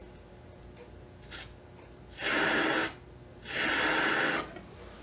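Two hard breaths blown through a jeweller's mouth blowpipe into an alcohol lamp flame, each a rush of air of about a second, the second a little longer. The flame is heating a jump ring on a charcoal block to flow the solder.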